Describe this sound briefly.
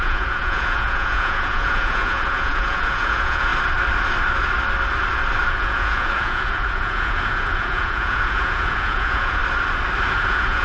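Steady rush of wind and tyre noise from travelling fast on an asphalt road, with low wind rumble on the microphone.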